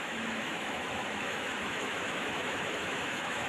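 A steady, loud rushing noise with no rhythm or breaks.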